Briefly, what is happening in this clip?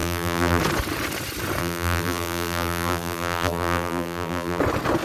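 A 250cc ATV's engine running steadily as the quad is ridden along a bumpy dirt track.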